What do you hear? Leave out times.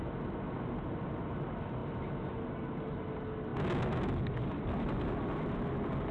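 Jet airliner cabin noise from a Boeing 737 coming in to land: a steady rush of engine and airflow noise with a faint, slowly sinking whine.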